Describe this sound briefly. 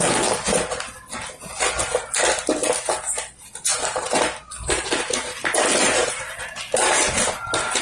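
Dry corn husks rustling and crackling in short, irregular bursts as hands slit them and press them against a paper cone.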